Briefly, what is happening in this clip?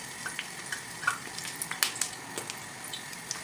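Stuffed eggplant pieces shallow-frying in hot oil in a frying pan.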